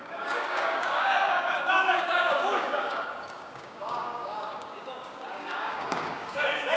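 Several voices call out in a large sports hall, and a futsal ball thuds on the wooden floor about six and a half seconds in.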